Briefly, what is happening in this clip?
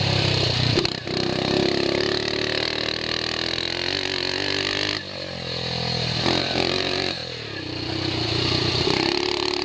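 BSA C15's 250 cc single-cylinder four-stroke engine being ridden hard, repeatedly revving up and dropping back as the throttle opens and closes and the gears change. Heard from the rider's goggle camera, with a steady hiss over it.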